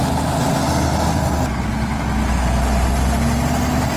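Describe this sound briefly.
Heavy diesel engine of earthmoving machinery running under work, its pitch rising and falling several times.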